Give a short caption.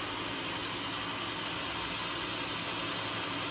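Large sawmill band saw cutting through a teak log.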